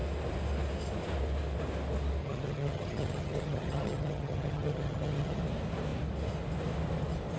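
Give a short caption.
Freight train crossing a steel girder bridge: a lashup of EMD GP-series diesel locomotives passes first.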